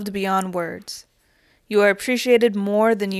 Speech > Solo speech
Mother's Day Whisper – Soft and Gentle ASMR
A soft, whisper-style Mother's Day voice-over, perfect for ASMR videos, calming projects, or gentle heartfelt moments. Script: (soft whisper) "Happy Mother’s Day... You are loved beyond words... You are appreciated more than you know... Today is for you. Thank you for everything."
GentleMessage, MothersDay, WhisperVoice, ASMR, VoiceOver, RelaxingVoice